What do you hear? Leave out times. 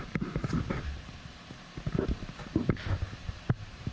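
2015 Chevrolet Suburban creeping forward at low speed with its engine idling, as a steady low hum.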